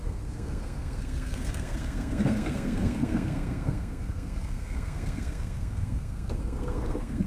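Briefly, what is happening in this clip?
Wind rumbling on the microphone in gusts, over small waves lapping against a rocky sea edge.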